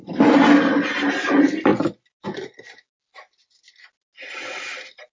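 Glass baking dish being slid across a workbench onto a flat LED flood light panel: a scraping rub lasting about two seconds with a sharp knock as it settles, then a few light taps and a shorter, softer scrape near the end.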